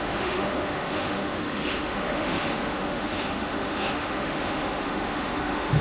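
Thin blade scoring a ball of kinetic sand: soft, crisp scratchy strokes about one and a half a second, six in all, stopping about two-thirds of the way in.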